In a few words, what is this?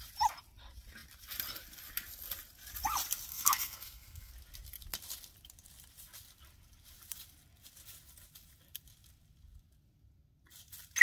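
dog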